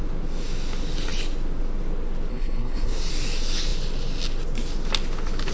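Sheet of origami paper rubbing and rustling as fingers smooth and crease its folds against a tabletop, with a few light taps, over a steady low background hum.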